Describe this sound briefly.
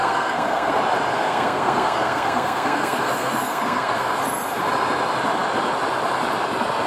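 A VL80T twin-section AC electric locomotive and its passenger coaches passing at speed.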